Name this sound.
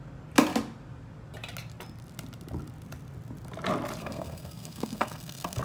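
frying food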